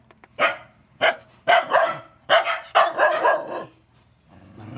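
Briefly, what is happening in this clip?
Dogs barking: short barks, repeated at uneven intervals.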